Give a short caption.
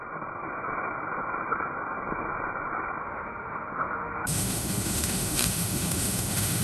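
Dried chillies, garlic, ginger and lemongrass sizzling in hot oil in a stainless steel wok as a metal spatula stirs them.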